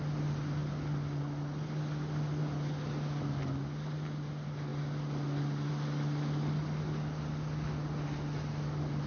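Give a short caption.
Jet ski engine running steadily at speed, a constant drone that holds its pitch, with water spray rushing alongside and wind buffeting the microphone.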